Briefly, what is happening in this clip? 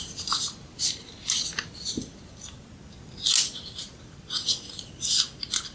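Origami paper crinkling and rustling as a folded paper model is pinched and creased by hand.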